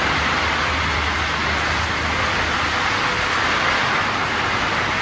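Heavy rain heard from inside the shop, a steady loud hiss, with a faint low hum underneath.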